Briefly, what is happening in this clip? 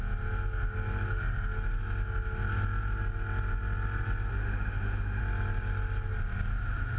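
Shortened Holden Commodore wagon doing a burnout: the engine is held at high revs that waver up and down while the rear tyres spin and smoke, heard from a camera fixed to the car's flank.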